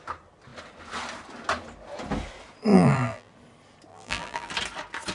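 Scattered knocks and scrapes of stainless steel pans being handled and moved aside on a kitchen counter. A short sound falling in pitch about two and a half seconds in is the loudest moment.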